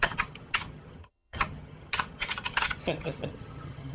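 Computer keyboard typing heard through a voice-chat microphone: scattered key clicks. The audio cuts out completely for a moment about a second in.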